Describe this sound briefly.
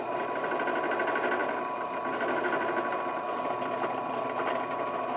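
Drill press running, its bit drilling into a small metal part clamped in a vise.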